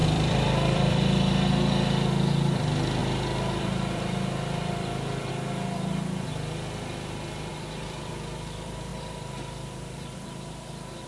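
Wolf-Garten ride-on mower's engine running as the mower drives away; its note shifts a couple of times and the sound grows steadily fainter as it pulls off into the distance. The drive cable has just been re-tensioned, and the mower is pulling properly.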